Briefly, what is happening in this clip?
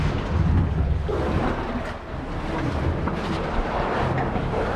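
Steady rushing and splashing of water in an underground cave river.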